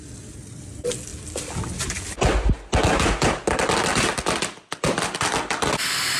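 A box of small bijli bomb firecrackers burning all at once, going off in a rapid, irregular string of sharp cracks that begins about two seconds in. A steady hiss follows near the end.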